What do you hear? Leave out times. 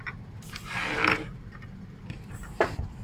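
Handling noises from a T8 LED tube being taken apart by hand: scattered light clicks and short scrapes and rustles of its parts.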